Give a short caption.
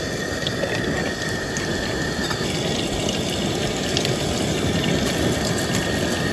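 Oil heating in a pot on a camp stove, a sizzling hiss that grows steadily louder.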